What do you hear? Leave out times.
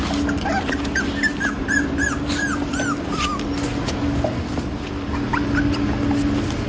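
Young Cavalier King Charles spaniel puppies whimpering and squeaking.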